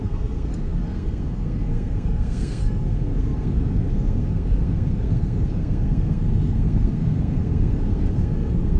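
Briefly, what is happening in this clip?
Airliner cabin noise on final approach: a steady low rumble of engines and airflow.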